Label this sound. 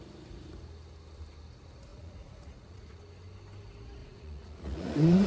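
car engine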